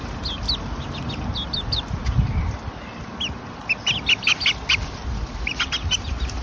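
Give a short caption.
Young bantam chicks, about two months old, cheeping: short high peeps in quick runs, with brief pauses between the runs.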